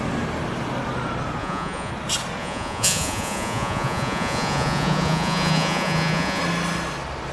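City bus engines running, with two short air-brake hisses about two and two and a half seconds in, the second longer and trailing off. Around the middle, an engine note rises as a bus pulls away.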